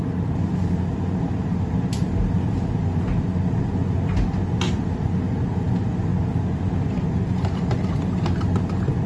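Pan of bitter melon steaming under a glass lid on a gas stove: a steady low hum and hiss, with a few faint ticks and pops, more of them in the second half.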